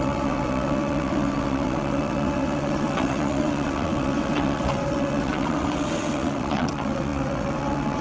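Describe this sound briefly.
JCB 3DX backhoe loader's diesel engine running steadily under digging load, with a constant hum and whine. Occasional sharp knocks come from the bucket and arm as the backhoe digs.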